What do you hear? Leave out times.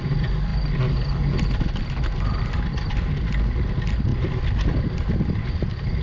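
Crickets chirping steadily over a steady low rumble from the road bike climbing.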